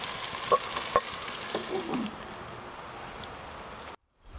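Catfish fillets sizzling in butter in a Lodge cast-iron Dutch oven over a campfire, with a few light metal clicks as the lid is set on. The sizzle turns quieter from about two and a half seconds in, with the lid on.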